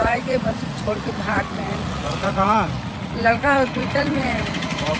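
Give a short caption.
A woman talking, with the steady noise of road traffic underneath.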